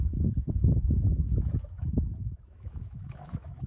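Low, gusty rumble of wind buffeting the microphone over water on an open boat, easing off a little past halfway.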